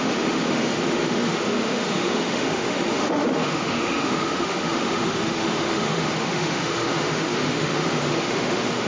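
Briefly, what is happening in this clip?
Laser cutting machine running.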